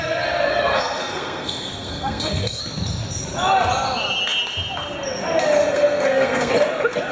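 Indoor volleyball rally in a gymnasium: sharp hits of the ball, echoing in the hall, with players and spectators shouting and calling out, loudest about three and a half seconds in and again about five and a half to six and a half seconds in.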